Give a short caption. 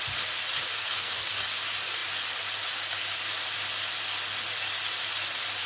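Chicken thigh pieces with onion, ginger and garlic frying in sunflower oil in a pan: a steady sizzle, with a few faint clicks as a spatula stirs them.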